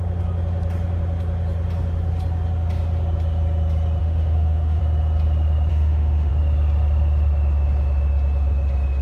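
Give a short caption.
Ford Mustang GT's 5.0-litre V8 idling with a steady low rumble.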